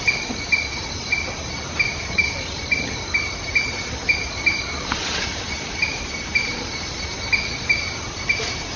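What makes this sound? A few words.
insect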